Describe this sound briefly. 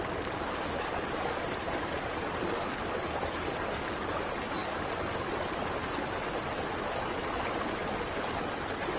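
Aquarium water flow, a steady even rush and trickle of running water with no change throughout.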